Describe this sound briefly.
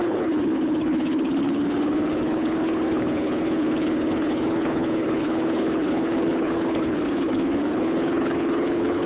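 1975 Honda CB750's air-cooled inline-four engine running soon after a cold start.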